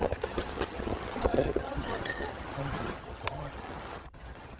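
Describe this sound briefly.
Steady rushing of the River Dee's rapids beneath the bridge, mixed with wind buffeting the microphone and faint murmured voices.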